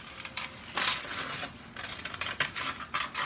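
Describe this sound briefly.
Scissors snipping through a sheet of paper in many short, irregular cuts, with the paper rustling as it is turned.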